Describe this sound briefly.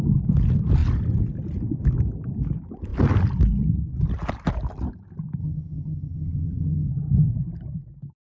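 Water splashing and sloshing around a paddleboard.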